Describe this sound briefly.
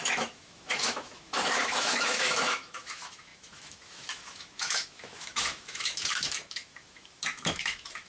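Plastic measuring cup, oil bottles and containers being handled on a countertop and kitchen scale: irregular knocks, clatters and scraping.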